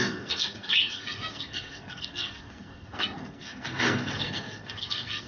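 Small cage birds fluttering their wings inside a wire cage, in a few short flurries, the loudest about three and a half seconds in.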